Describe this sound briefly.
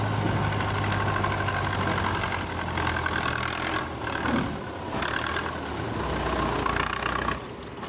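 Belarus tractor's diesel engine running under load, hauling a heavily loaded sugarcane trolley.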